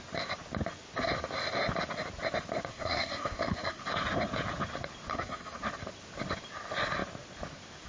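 A hiker breathing hard while walking, with irregular footsteps on a rocky trail; the breathing is heaviest through the middle of the clip.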